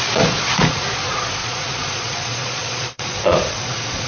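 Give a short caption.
Methi paratha frying in oil on a non-stick pan, sizzling steadily.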